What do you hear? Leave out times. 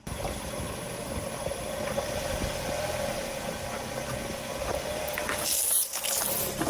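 A car with its engine running rolls slowly onto two plastic dish-soap bottles, with a steady low rumble and wind on the microphone.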